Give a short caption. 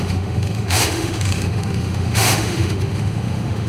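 Demolition derby trucks' engines running with a steady deep rumble.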